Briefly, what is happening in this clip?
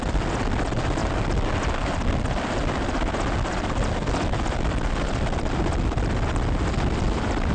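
Mil Mi-17 helicopter running on the ground with its main rotor turning: the loud, steady noise of its twin turboshaft engines and rotor, with a thin, steady high whine over it.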